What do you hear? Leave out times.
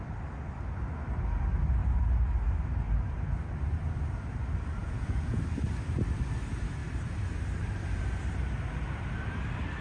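British Airways Airbus A380 with Rolls-Royce Trent 900 engines on final approach, passing low overhead.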